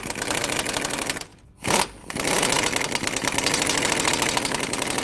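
Half-inch air impact wrench hammering on a 14 mm bolt to loosen it: a run of about two seconds, a short pause with a brief blip, then another run of about three seconds.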